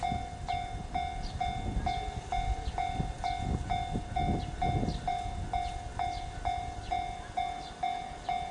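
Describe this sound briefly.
Japanese railway level-crossing warning bell ringing in a steady, quick repeating ding.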